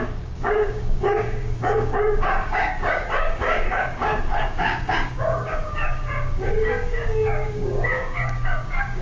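Recorded dog barking played back: quick high yaps, about three or four a second, giving way about halfway through to longer whining yelps that bend in pitch.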